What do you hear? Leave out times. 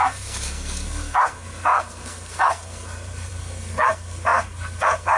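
Hunting dog barking repeatedly in short barks, at times in quick runs, baying at a wild boar in the brush. Under the barks runs the low steady hum of an idling vehicle engine.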